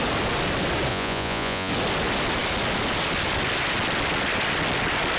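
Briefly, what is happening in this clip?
Loud, steady wind rush on the microphone of a Suzuki GSX-R 750 SRAD sport bike ridden at high speed and high revs, with no clear engine note through it.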